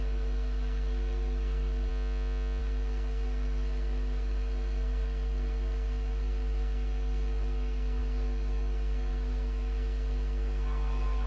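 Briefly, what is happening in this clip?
Steady low electrical hum with a stack of overtones, unchanging throughout.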